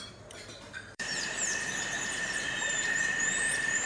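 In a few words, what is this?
birds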